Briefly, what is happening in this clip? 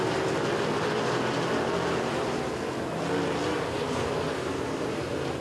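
Several dirt-track Modified Street race cars' engines running at racing speed as the pack goes around.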